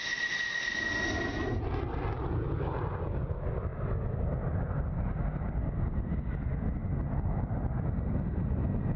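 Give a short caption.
F-16 fighter jet engines running: a steady high-pitched whine over a rumble as the jets taxi, changing character at the cuts.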